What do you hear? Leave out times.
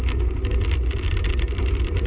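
Heavy wind rumble buffeting a bicycle-mounted action camera as it rolls down a road.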